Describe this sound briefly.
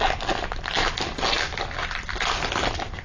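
Foil wrapper of a 2022-23 SP Authentic hockey card pack crinkling as it is torn open and crumpled by hand.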